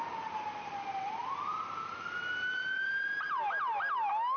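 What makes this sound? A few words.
police siren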